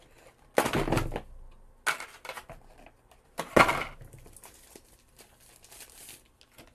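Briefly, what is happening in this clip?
Packaging of an external hard drive being handled and torn open.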